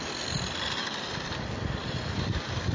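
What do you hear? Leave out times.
Small radio-controlled car's motor whining, its pitch rising and falling as it is driven about.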